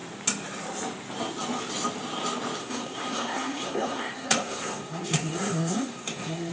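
Metal spatula stirring and scraping a thick masala paste frying in oil in a wok, with a sizzle under it and occasional sharp clinks of the spatula on the pan, the loudest about half a second in and again past halfway.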